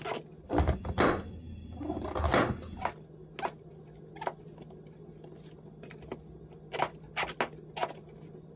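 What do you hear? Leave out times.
Chef's knife slicing king oyster mushrooms lengthwise on a plastic cutting board: irregular knocks of the blade meeting the board.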